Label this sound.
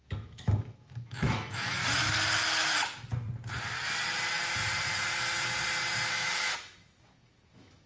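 power drill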